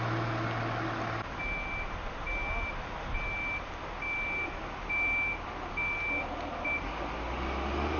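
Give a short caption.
Wheel loader's diesel engine running and revving up and down as it works.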